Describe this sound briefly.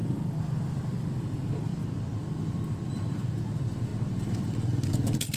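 Steady low hum of an engine running at idle.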